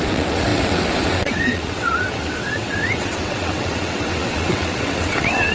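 Shallow river rapids rushing over rocks in a dense, steady wash. About a second in this cuts to a softer wash with thin, sliding whistled calls that rise and fall, several in a row.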